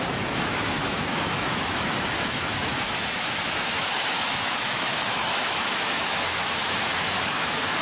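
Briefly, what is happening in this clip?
Loud, steady rush of wind and heavy rain on the microphone.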